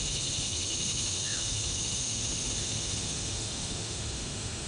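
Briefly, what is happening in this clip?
Steady, high-pitched chorus of summer insects with a fine, rapid pulse, and a few faint short chirps scattered through it.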